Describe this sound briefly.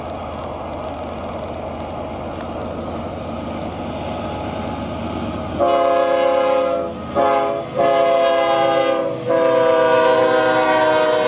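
Freight train led by CSX diesel locomotives drawing closer, its engine rumble rising.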